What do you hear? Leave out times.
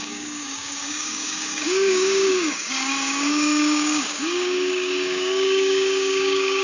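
Huina RC excavator's electric motors whining as it digs and swings.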